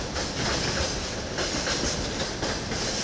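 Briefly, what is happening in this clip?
Freight train wagons (boxcars, refrigerator cars and open gondolas) rolling past at speed, their wheels clicking over the rail joints in a steady clatter over a continuous rolling rumble.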